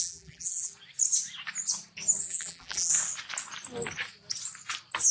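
Baby macaque giving a rapid string of high-pitched squeals and screeches, one after another with short gaps, starting a moment in.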